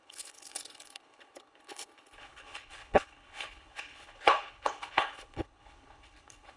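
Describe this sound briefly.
Brown kraft-paper mailer being cut open with scissors and torn, its paper crinkling and rustling in several stretches, with a few sharp knocks and clatters of handling.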